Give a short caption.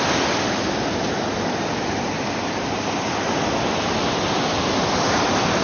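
Ocean surf breaking and washing up a sandy beach: a steady rush of water noise that swells and eases with the waves.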